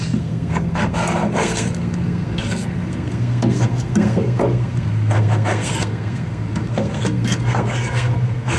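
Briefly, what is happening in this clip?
Handheld razor-blade scraper rasping over a 1972 Mercury Cougar's steel body panel in repeated, irregular strokes, lifting off loose base-coat paint in strips. The paint is coming away easily, which the owner takes as the sign of a poor paint job.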